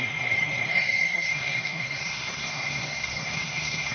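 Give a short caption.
Airbus A320 jet engines running as the airliner turns and rolls away down the runway.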